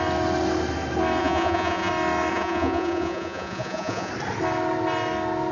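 Train-style multi-tone horn on an odong-odong village tour train, sounding a chord in long blasts of about two seconds each with short gaps between, over a low rumble.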